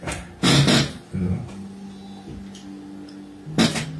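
A few brief, soft handling noises, the loudest about a second in and another near the end, over a faint steady hum.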